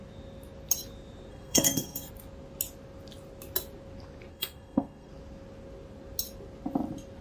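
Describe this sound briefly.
Spoon and fork clinking against a plate while eating: about a dozen separate light clinks.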